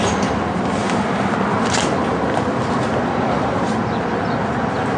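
Steady background room noise with a few light clicks and one sharper click about two seconds in.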